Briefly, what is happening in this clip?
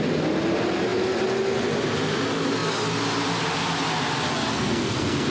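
A pack of dirt-track stock cars racing at full throttle, their engines revving, rising and falling in pitch as the field runs through the turns and down the straights.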